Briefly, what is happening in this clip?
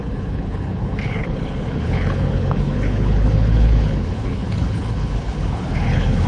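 Car engine running at low speed with tyre and road noise, heard from inside the cabin: a steady low hum.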